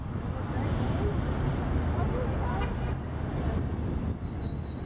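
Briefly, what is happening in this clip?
City street traffic: cars and a city bus passing close by, a steady low rumble of engines and tyres.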